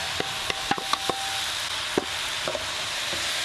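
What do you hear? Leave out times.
Oil sizzling under a stir-fry of minced chicken as shredded chayote is tipped into the pan from a metal bowl.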